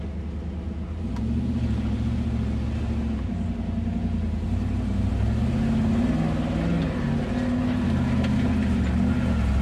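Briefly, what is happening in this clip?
Off-road 4x4 engine running steadily.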